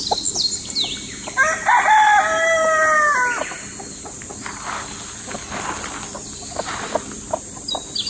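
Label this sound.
rooster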